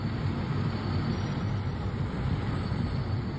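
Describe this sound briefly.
Fire engine's diesel engine running in a steady low rumble as the truck backs slowly into its station bay.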